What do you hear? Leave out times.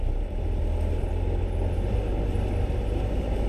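Sherp amphibious ATV's diesel engine and drivetrain running steadily under way, heard from inside its rear passenger cabin as a loud, continuous low rumble.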